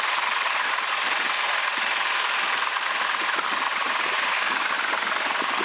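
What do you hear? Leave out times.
Single-engine Grumman light airplane's piston engine and propeller running at taxi power, heard from inside the cockpit as a steady, noisy drone.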